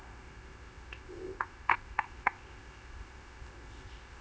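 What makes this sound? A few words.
clicks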